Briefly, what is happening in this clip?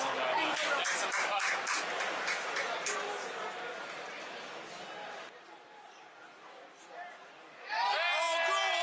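Men's voices in a stadium hospitality box, loud and unclear, mixed with stadium crowd noise.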